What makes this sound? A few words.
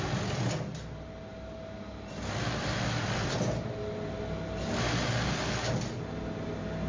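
sewing machine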